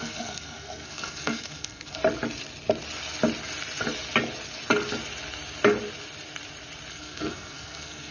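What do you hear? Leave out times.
Sliced onions sizzling in oil in a stainless steel pot, stirred with a wooden spoon that knocks against the pot in frequent sharp taps.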